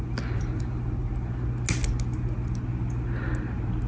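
Pliers and a metal jump ring being handled while threaded through rubber O-rings and beads: a few faint light ticks and one sharp click about two seconds in, over a steady low hum.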